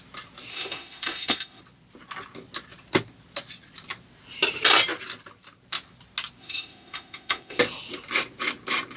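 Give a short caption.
Irregular small clicks, taps and brief scraping of plastic and metal parts being handled inside a partly disassembled Dell Studio 1535 laptop, as connectors and panels are worked loose.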